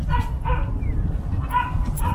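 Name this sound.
dog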